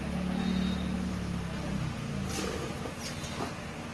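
A steady low motor hum, which stops about two seconds in. A few light clicks and rustles of the phone's packaging being handled follow.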